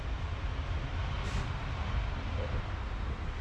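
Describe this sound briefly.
Jet airliner noise: a loud, steady rush with a deep rumble underneath.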